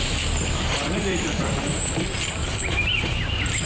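Outdoor field sound: indistinct voices of people talking in the background over a steady low rumble.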